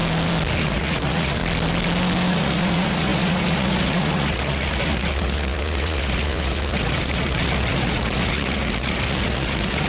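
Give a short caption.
Kawasaki Teryx4 800 side-by-side's V-twin engine running steadily while driving along a dirt road, heard from the open rear seat with road and wind noise.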